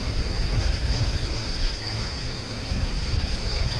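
Steady, low outdoor background noise: a low rumble, a thin steady high hum and a few faint short chirps.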